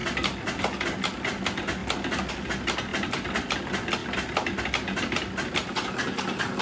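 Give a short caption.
Belt-driven screw oil expeller pressing mustard seed, running with a fast, even clatter over a steady hum.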